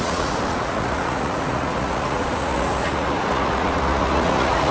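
YuMZ T2 trolleybus driving past close by amid street traffic, its tyre and running noise growing louder as it draws near, with a faint whine in the last couple of seconds.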